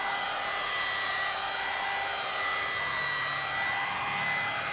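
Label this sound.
rotary polisher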